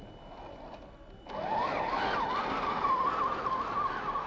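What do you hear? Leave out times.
Electric motor and gear train of a scale RC rock crawler whining as it climbs a sandy slope, the pitch wavering with the throttle.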